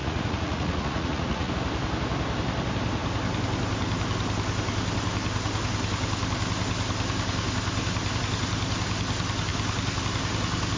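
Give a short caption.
The tipping trailer's small donkey engine running steadily to drive its hydraulic tipping ram, with grain pouring from the tailgate chute into the intake hopper.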